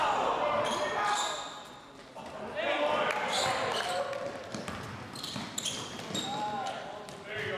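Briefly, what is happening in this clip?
Indoor basketball game: players shouting on the court, with a basketball bouncing on the gym floor, all echoing in a large gymnasium.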